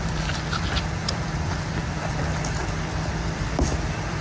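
Suzuki Jimny JB74's 1.5-litre four-cylinder engine idling steadily while stopped on the rocks. A single sharp knock near the end.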